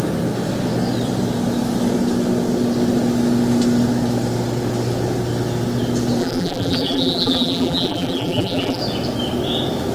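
Outdoor street ambience: a steady low mechanical hum, a little louder in the first half. Birds chirp for a few seconds around the middle.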